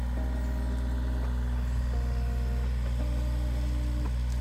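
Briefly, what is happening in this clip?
John Deere mini excavator's diesel engine running steadily while it digs.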